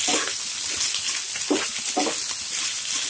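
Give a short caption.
Beef, onion and capsicum sizzling over high heat in a frying pan, stirred with a wooden spatula that scrapes and knocks against the pan again and again.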